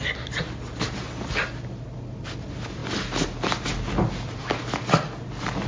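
Comforter rustling and scratching as a miniature poodle paws at it and burrows its nose into it: a string of short, irregular rustles.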